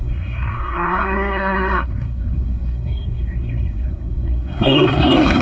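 A cow moos once, about half a second in: one call that rises and then holds for about a second, over a low steady hum. About four seconds in, a louder engine sound starts as the toy tractor drives up.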